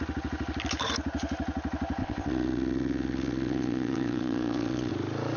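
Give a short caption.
Dirt bike engine ticking over at low revs with a slow, lumpy pulse.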